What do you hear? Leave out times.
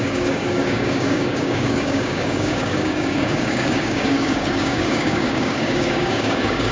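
Peanut colour sorter running: a loud, steady machine noise with a constant fine crackle of small clicks.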